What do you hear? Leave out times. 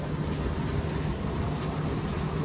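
Johnson 70 outboard motor running the jon boat at speed, a steady engine hum under the rush of wind and water.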